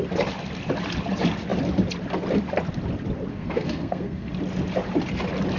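Water slapping and splashing against a small boat's hull in short irregular knocks, with wind on the microphone over a steady low hum.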